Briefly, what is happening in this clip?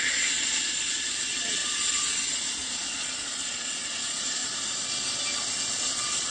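Large sawmill band saw running steadily, a loud even whirr and hiss, with a few sharp knocks from the log carriage and timber.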